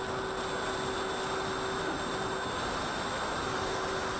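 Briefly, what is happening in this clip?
Wind rushing over a camera on the nose of a foam RC plane in flight, with the steady whine of its electric motor and propeller; the low part of the whine drops out and comes back several times.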